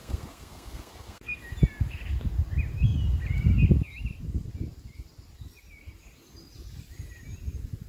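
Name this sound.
wind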